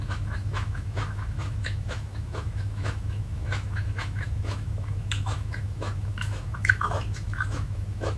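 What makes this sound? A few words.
chewing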